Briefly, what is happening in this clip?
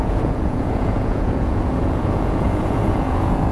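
Hero Impulse motorcycle fitted with a Karizma engine running steadily while being ridden, its engine note under a dense rush of noise.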